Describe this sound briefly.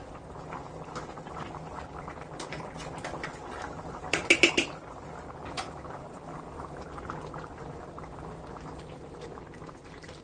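Chicken gravy bubbling in a pan, with a metal ladle clinking and scraping against the pan.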